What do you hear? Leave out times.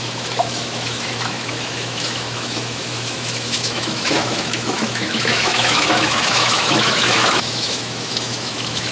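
Rice being washed in a stainless steel colander.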